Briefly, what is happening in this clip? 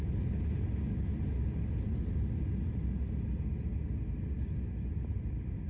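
Cabin noise inside an Airbus A321 rolling along the ground after landing: a steady low rumble with a faint, steady hum over it.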